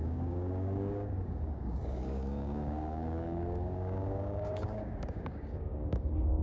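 Road traffic passing on a bridge roadway, engines rising in pitch as vehicles pull away and accelerate, over a steady low rumble. A few sharp clicks come about five to six seconds in.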